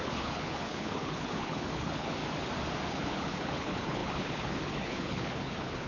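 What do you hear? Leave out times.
Steady, even rush of running water from an underground cave stream.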